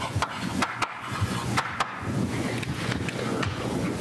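Chalk writing on a blackboard: quick irregular taps and scrapes of the chalk stick against the slate, several a second, mostly in the first half.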